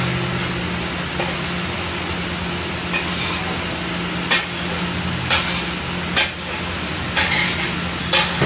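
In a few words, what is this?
spatula on griddle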